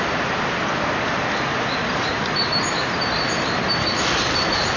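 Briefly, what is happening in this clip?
Steady rushing outdoor background noise with a small bird's short, high, thin calls repeating several times over it.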